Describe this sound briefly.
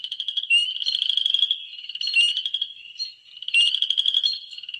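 A chorus of many frogs calling together, a dense high-pitched mass of overlapping pulsed calls that never lets up.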